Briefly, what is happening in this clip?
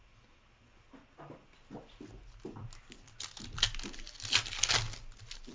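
Foil trading-card pack being torn open by hand, its wrapper crinkling.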